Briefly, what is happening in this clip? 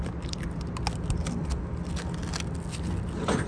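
Amber plastic side-marker light lens being pressed back onto its housing by hand. Its plastic wrap crackles and there are scattered small clicks and scrapes.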